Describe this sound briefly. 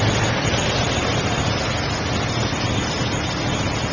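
Busy city street traffic.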